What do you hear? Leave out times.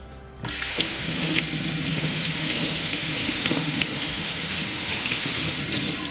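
Kitchen tap running onto sweet potatoes rubbed clean by hand under it, the water splashing into a stainless steel sink.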